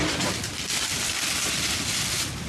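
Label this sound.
packing wrap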